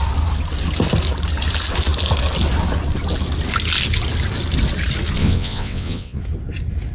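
Water from a garden hose running and splashing over a boat's deck and gunwale as it is washed down, with one sharp knock about half a second in; the water cuts off near the end.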